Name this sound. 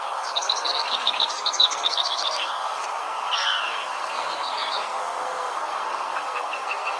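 bird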